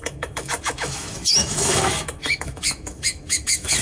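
Caged coleiros (double-collared seedeaters) during a mating attempt: quick light clicks and taps throughout, with one loud, harsh squawk about one and a half seconds in.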